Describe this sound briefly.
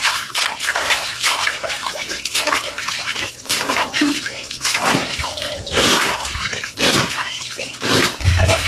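Hands scooping water from a pool and splashing it onto a face, again and again: irregular splashes and trickles of water falling back into the pool.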